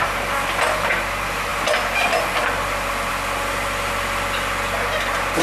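JCB 3DX backhoe loader's diesel engine running steadily while its backhoe bucket digs into a dirt pile, with sharp metallic clanks and knocks from the bucket and linkage, the loudest about a half and one and a half seconds in.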